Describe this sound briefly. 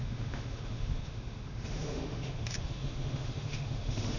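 Steady low rumble of street traffic.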